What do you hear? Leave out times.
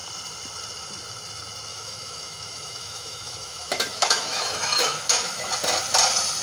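Onion-tomato masala frying in oil in a kadhai: a steady low sizzle while the pan is covered.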